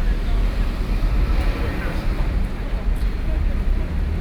in the Songshan Cultural and Creative Park Gateway, The traffic on the street with the crowd between, Sony PCM D50 + Soundman OKM II
Taipei City, Taiwan, 10 September 2013